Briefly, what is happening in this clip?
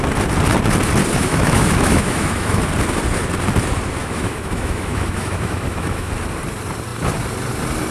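Kawasaki Versys 650's parallel-twin engine running at a steady cruise, with wind rushing over the microphone.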